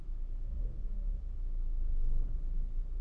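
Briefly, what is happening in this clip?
Volkswagen Polo Sedan 1.6 heard from inside the cabin while driving off: a steady low rumble of engine and road.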